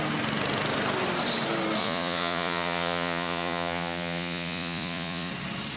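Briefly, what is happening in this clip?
Two Honda cadet karts' small single-cylinder four-stroke Honda GX160 engines running at speed. The two engine notes shift in pitch against each other as the karts pass close.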